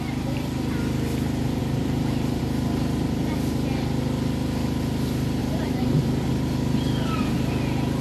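A steady low mechanical hum made of several even tones, with faint voices here and there.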